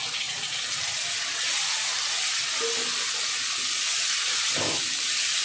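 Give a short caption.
Chopped tomatoes sizzling in hot oil in a kadhai as they are tipped in and stirred with a spatula.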